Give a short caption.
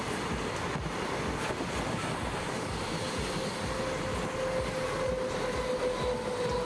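Rumble and clatter of wheels on rails from a passenger train running at speed, heard through an open coach window, with a freight train running on the next track.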